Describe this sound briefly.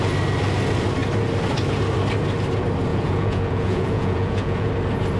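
John Deere 4066M compact tractor's diesel engine running at a steady pitch under load, driving a Fieldmaster PTO mulcher as it chews through thin gorse.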